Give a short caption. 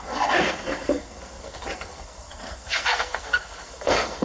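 Irregular footsteps, scuffs and knocks on wooden floorboards, with brief rustling of clothing, as a person is lifted and carried.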